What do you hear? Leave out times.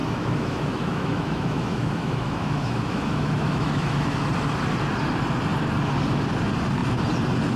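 Airbus A321 jet engines running at taxi power.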